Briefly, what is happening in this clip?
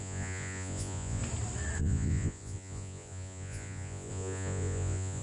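Crows cawing now and then over a steady high hiss.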